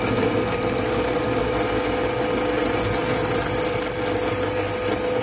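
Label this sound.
drill press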